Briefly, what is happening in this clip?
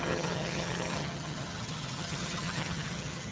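Motorcycle engines running and revving as bikes ride around.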